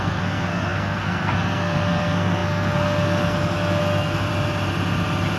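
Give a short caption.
Diesel engine of a 2001 Case CX210 long-reach excavator, starting low.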